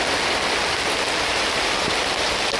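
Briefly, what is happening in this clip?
Hot oil sizzling and crackling in the cups of a clay egg pan over a wood fire. The sizzle is fainter through the first stretch.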